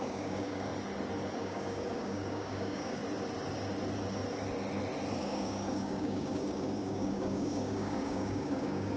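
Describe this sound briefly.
Turboprop engines of a C-130J-30 Super Hercules, four Rolls-Royce AE 2100s with six-blade propellers, running as it taxis. It is a steady propeller drone with a high, even turbine whine above it.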